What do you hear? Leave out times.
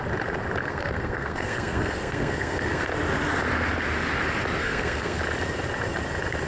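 Road traffic passing a moving bicycle, under a steady rush of wind on the microphone and frequent small clicks and rattles from the bike as it rolls over the bridge footway.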